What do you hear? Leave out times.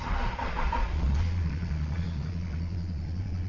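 Turbo-converted Toyota 1HZ straight-six diesel running steadily at idle, heard from inside the cab.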